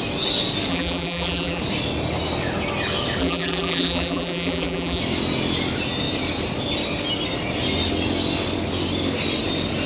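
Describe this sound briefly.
Many small birds chirping and calling at once in a dense chorus of short, high notes, over a steady low background hum.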